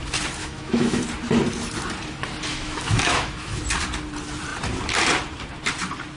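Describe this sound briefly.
Flat-surface sticker labeling machine running as trays pass on its conveyor. A motor hum comes and goes in short stretches under irregular clicks, swishes and knocks.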